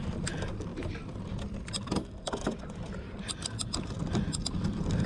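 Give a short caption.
Mountain bike ridden over rough ground.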